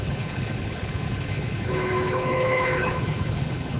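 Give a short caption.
Busy street traffic on a wet road: motorbike and car engines running steadily.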